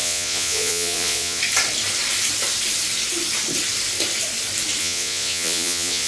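Food sizzling as it fries in a pan, with a few light clicks and scrapes of a fork turning the pieces.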